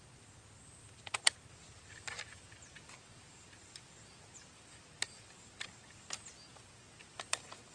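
Sharp, scattered clicks and taps of small plastic and metal parts as a comb-toothed tiller attachment is handled and fitted onto a miniature hand tractor model; the loudest is a double click about one and a half seconds in, with otherwise near quiet.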